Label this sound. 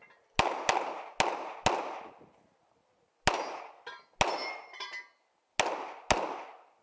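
pistol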